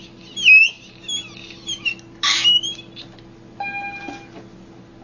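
Rapid high-pitched chirps and squeaks with sliding pitch, broken by two short hissing bursts, over a steady low hum; a steady beep sounds briefly near the end.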